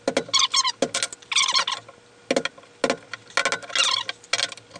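A chisel working out a small notch in a wooden board, with handling on the workbench: about half a dozen sharp knocks and taps, and two short bouts of scraping between them.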